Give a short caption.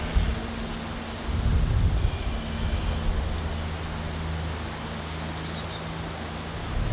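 Low wind rumble on the microphone.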